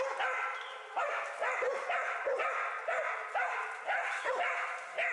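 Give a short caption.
Young hog dogs baying a wild hog.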